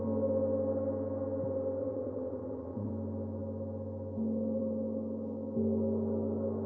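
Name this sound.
gong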